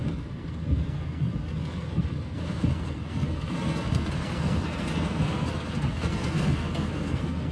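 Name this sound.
rain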